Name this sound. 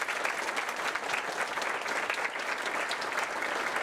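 applause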